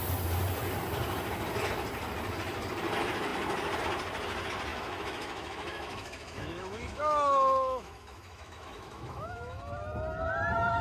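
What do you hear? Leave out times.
Mine-train roller coaster cars running along the track with a steady rumble and rattle.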